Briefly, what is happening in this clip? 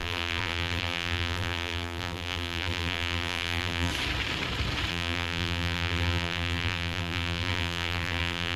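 Dog scooter's wheels rolling fast over a gravel-and-dirt trail: a steady crackling hiss with scattered small clicks and a low rumble underneath.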